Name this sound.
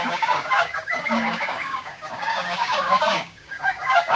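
goose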